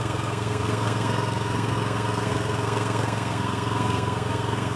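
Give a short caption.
Gasoline engine running steadily at a constant speed.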